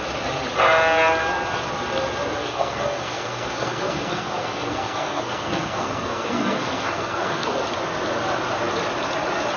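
Model diesel locomotive's horn sounds once, a short chord-like blast lasting under a second about half a second in, then a steady running noise as the model train comes along the track.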